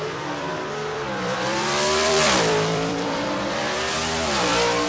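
A motorcycle engine accelerating through the gears: its pitch climbs, drops sharply at an upshift about halfway through, then climbs again and drops at a second shift near the end.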